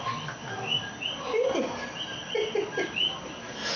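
Small animals chirping: short high calls repeating about twice a second, with a few brief low voice sounds midway.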